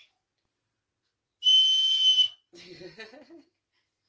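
A small toy whistle blown once, one steady high note with a breathy hiss, lasting just under a second and the loudest thing here.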